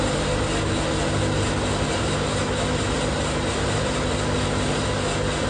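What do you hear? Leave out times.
12 kg Probat Probatone P12 Series 2 coffee roaster running steadily mid-roast: a constant mechanical hum with several steady tones over an even rushing noise.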